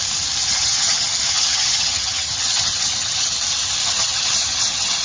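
Food sizzling on the hot grill grate of a Ninja Foodi Smart XL Pro electric indoor grill: a steady frying hiss.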